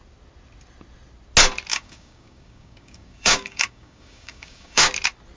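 Umarex Beretta 92 CO2 BB pistol (.177) firing three single shots, a second and a half to two seconds apart. Each shot is a short, sharp crack followed by a fainter tick.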